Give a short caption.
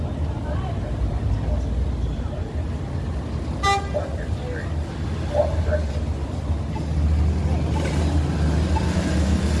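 City street traffic: cars passing with a steady low rumble that swells and fades.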